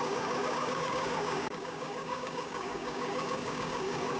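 Compact Cook Elite multicooker's motor running steadily, its blade turning the flour, butter and water mixture in the bowl to cool it and work it into choux pastry dough. The hum drops slightly in level a little under one and a half seconds in.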